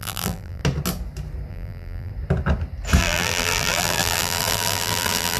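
A few handling clicks as the screw is set, then about three seconds in a cordless drill starts and runs steadily, driving a mounting screw of a 30-amp dryer receptacle into a plastic electrical box, cutting off near the end.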